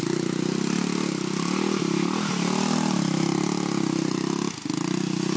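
Yamaha Raptor 660 quad's single-cylinder four-stroke engine revving up and down under load as it spins through deep mud, with a brief drop-off of throttle about four and a half seconds in.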